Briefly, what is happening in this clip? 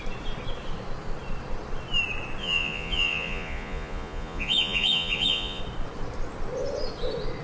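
Songbirds singing in woodland.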